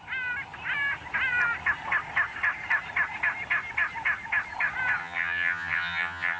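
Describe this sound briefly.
Spotted hyena calling.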